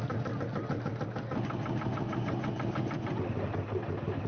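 Vintage tractor engine running at a slow, steady idle, with an even beat of about seven or eight strokes a second.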